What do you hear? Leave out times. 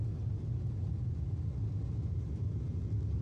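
Jet airliner's engines at takeoff power heard inside the passenger cabin: a steady, loud low rumble.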